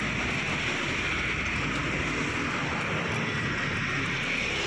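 Steady, loud noise of street traffic, cars and motorbikes running past on the road.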